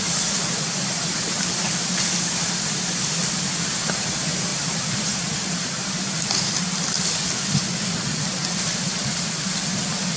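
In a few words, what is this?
ambient noise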